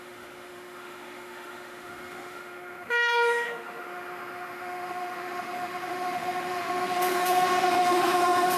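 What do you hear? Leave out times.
Coal train led by a class 93 diesel-electric locomotive approaching and passing. The engine hum grows louder.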